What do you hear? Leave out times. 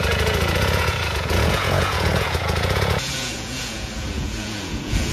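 Enduro dirt bike engines revving up and down under load on steep rocky climbs. The revs swing in repeated waves, quicker and deeper in the later part.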